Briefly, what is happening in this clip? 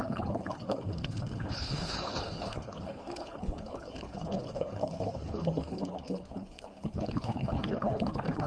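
Scuba diver breathing through a regulator underwater, picked up by the camera.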